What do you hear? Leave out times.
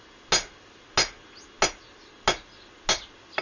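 Hand hammer striking a hot steel bar on an anvil, forging a tent peg.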